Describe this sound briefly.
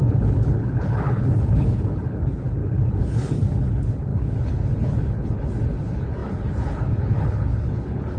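Steady low rumble of road and engine noise heard inside a moving car's cabin, swelling slightly a few times, with a few faint clicks.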